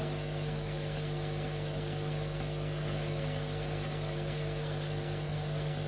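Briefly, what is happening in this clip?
Steady electrical mains hum with a stack of even overtones, unchanging throughout.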